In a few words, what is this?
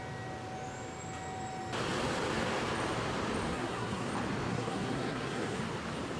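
traffic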